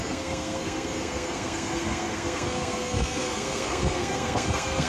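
Passenger train running, heard from inside the carriage: a steady rumble of wheels on rails with a faint held whine, and two low knocks from the wheels about three and four seconds in.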